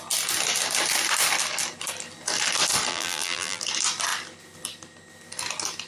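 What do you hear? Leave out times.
A squishy's plastic packaging bag crinkling and crackling irregularly as it is handled and pulled at to get it open.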